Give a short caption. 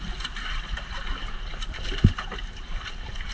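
Wind and water noise on a small outrigger boat at sea, wind rumbling on the microphone, with scattered light clicks throughout.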